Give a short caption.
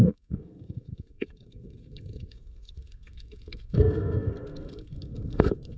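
Muffled underwater water noise as heard through a submerged camera: gurgling and bubbling that swells and fades.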